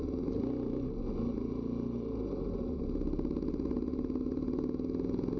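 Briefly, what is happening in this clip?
Dual-sport motorcycle engine running under way, its pitch rising and falling several times with the throttle.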